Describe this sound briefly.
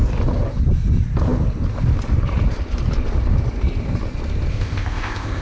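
Wind rumbling on a helmet-mounted action camera's microphone as a downhill mountain bike rides fast over a loose dirt and rock trail, with tyre crunch and scattered knocks and rattles from the bike over bumps.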